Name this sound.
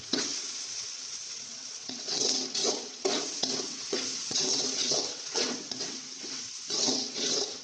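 ladle stirring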